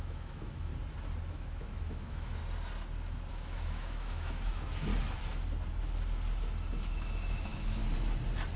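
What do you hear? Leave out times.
Ram 1500 Classic pickup truck crawling slowly down a rock ledge, its engine running low under a steady wind rumble on the microphone.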